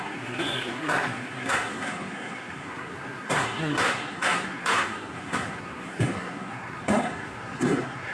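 A series of about a dozen sharp plastic clicks at uneven intervals, the buttons of a TV remote control being pressed to move through the YouTube menus and on-screen keyboard of an Android TV, over a steady low hum.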